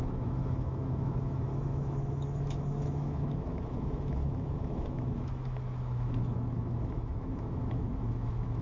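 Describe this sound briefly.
Renault Sport Clio 182's 2.0-litre four-cylinder engine heard from inside the cabin while being driven hard on track.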